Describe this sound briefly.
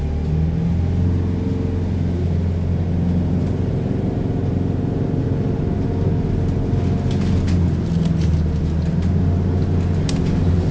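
Diesel auxiliary engine of a Hess BGT-N2C (Swisstrolley 3) trolleybus running, a steady low rumble.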